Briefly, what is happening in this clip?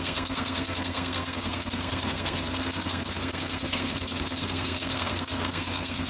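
Graphite pencil held on its side scratching lightly across drawing paper in quick, sketchy shading strokes, faint.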